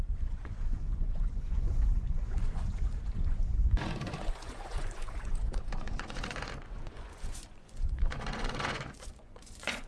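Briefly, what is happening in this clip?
Strong wind buffeting the microphone on open sea, with waves slapping the hull.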